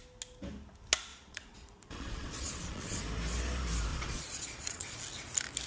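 Sharp clicks and snaps of plastic 3D-print supports being broken off a print, the loudest about half a second in. From about one and a half seconds in, a steady hiss with a low rumble: an aerosol spray-paint can being sprayed to lay a colour gradient on a print.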